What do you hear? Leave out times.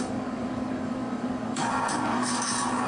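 MIG welder arc crackling as a tack weld is attempted on a steel bracket.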